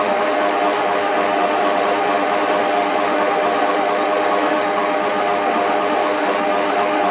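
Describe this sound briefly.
Powered paraglider engine and propeller running steadily at cruise throttle in flight, a loud, even drone with no change in speed.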